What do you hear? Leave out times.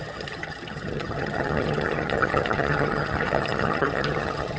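Muffled underwater sound picked up through a camera housing: a scuba diver's regulator breathing and exhaled bubbles, swelling and fading in slow waves.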